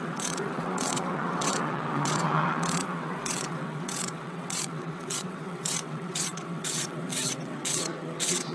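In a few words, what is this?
ratchet wrench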